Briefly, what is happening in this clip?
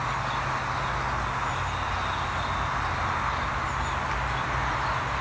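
Steady distant rumble of an approaching GWR Turbo diesel multiple unit, with a low hum and an even noise that hold level throughout. A few faint high bird chirps come and go.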